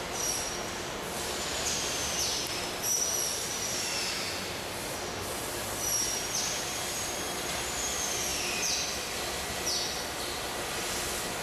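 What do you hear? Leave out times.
Workshop machinery noise.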